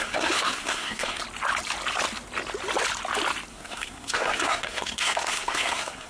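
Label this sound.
footsteps in water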